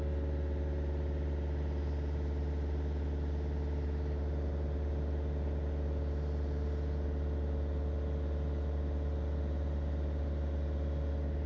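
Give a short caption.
Mini excavator's diesel engine running steadily at a constant speed, with a strong low hum.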